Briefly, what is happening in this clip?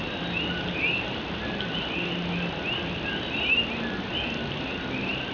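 Chorus of common coquí frogs calling at night: many overlapping two-note 'co-qui' calls, each ending in a short rising whistle, repeating without pause over a steady hiss of rain.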